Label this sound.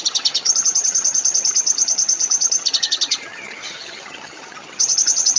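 songbird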